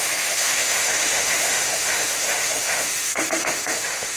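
Tomato, onion and garlic paste sizzling in melted butter in a kadhai as it is stirred with a wooden spatula. A little over three seconds in, four quick knocks of the spatula against the pan.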